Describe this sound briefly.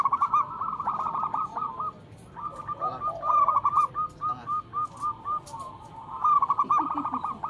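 Zebra dove (perkutut) cooing: repeated phrases of rapid, stuttering coos, one after another with short pauses.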